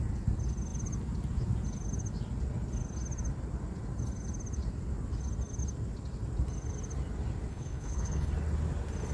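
An insect chirping: short, high-pitched, pulsed chirps, about one a second, over a low steady background noise.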